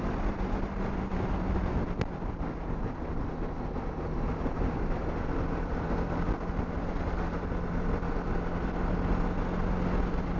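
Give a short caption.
TVS Apache RR310's single-cylinder engine running at a steady cruising speed, mixed with the rush of wind and road noise.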